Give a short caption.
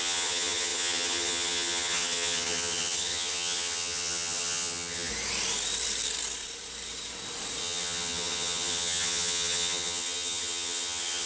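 Electric motor of a radio-controlled car whining steadily over a hiss, its pitch dipping and climbing back several times as the throttle changes.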